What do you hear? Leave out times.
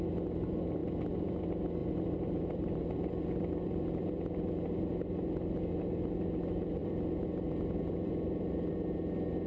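Hughes light helicopter in flight: its piston engine and rotor drone steadily with an even, unchanging pitch.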